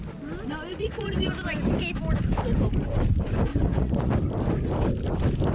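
Husky running with a harness-mounted action camera: fast, irregular thudding of her paws and the jostling camera, with wind on the microphone. It starts about one and a half seconds in and grows louder, after a short stretch of voices.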